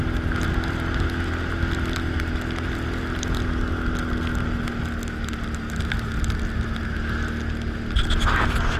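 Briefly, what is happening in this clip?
Can-Am ATV engine running steadily while riding, with a steady hiss.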